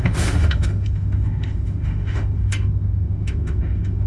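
Light, irregular ticks and clicks, a few a second, from small metal parts being handled inside an open gas water heater, over a steady low hum.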